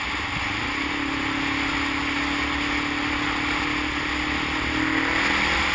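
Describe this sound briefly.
Motorcycle engine running at road speed under a steady rush of wind on the microphone.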